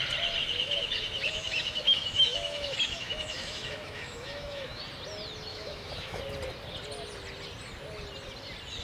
Coronel Segui, Provincia de Buenos Aires, Argentina - Morning
Morning, birds, wind, lambs